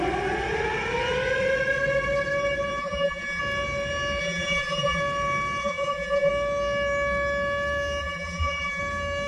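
Mechanical siren with one pitched tone: its pitch dips, glides up over about two seconds, then holds a steady tone.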